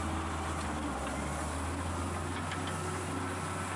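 John Deere 7210 tractor's six-cylinder diesel engine running steadily under load as it pulls a lime spreader that is throwing lime, with a steady hissing wash over the engine note. The sound cuts off abruptly near the end.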